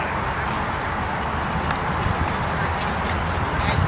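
Hoofbeats of a horse cantering over grass, becoming more distinct in the second half.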